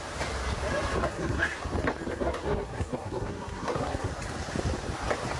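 Wind buffeting a phone microphone with a heavy, uneven rumble, and people's voices talking underneath.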